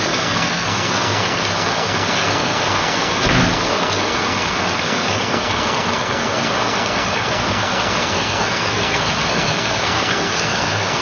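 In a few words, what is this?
rain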